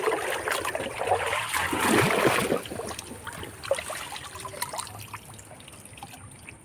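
Shallow river water trickling and splashing, with a louder bout of splashing about one and a half seconds in before it settles to a quieter trickle.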